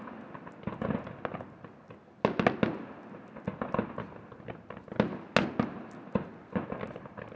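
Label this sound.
fireworks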